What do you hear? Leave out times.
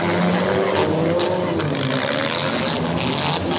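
Several demolition-derby car engines revving at once, their pitches rising and falling over one another.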